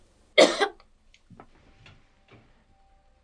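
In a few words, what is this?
cough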